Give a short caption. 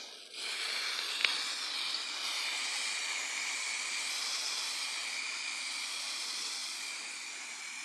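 Aerosol spray paint can hissing steadily as paint is sprayed in one long pass.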